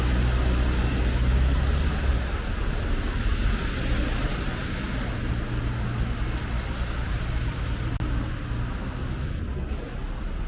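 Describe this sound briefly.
City street traffic: motor vehicles running and passing close by, with engine tones that rise and fall.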